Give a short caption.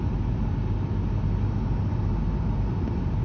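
Steady cabin noise inside a Boeing 737-800 on descent: a deep rumble of airflow and its CFM56-7B turbofan engines.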